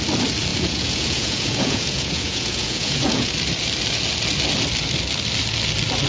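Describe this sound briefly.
Heavy rain drumming on a car's roof and windshield, heard from inside the moving car as a steady even hiss, with scattered short taps. A steady low hum from the car's engine and tyres runs underneath.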